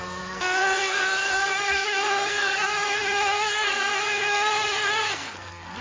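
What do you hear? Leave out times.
Traxxas Nitro Slash 2WD RC truck's small two-stroke nitro engine buzzing at high revs.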